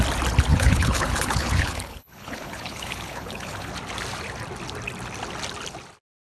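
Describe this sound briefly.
River water rushing over a shallow riffle, heard in three short clips that cut off abruptly.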